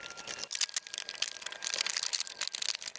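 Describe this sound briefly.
Hard plastic engine-bay covers and parts being handled and pushed into place by hand: an irregular string of clicks, knocks and rustles.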